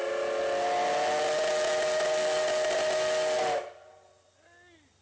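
Steam whistle of the C11 207 steam locomotive blowing one long, very loud blast for departure, several tones sounding together over heavy steam hiss, the pitch creeping up slightly. It cuts off abruptly about four seconds in.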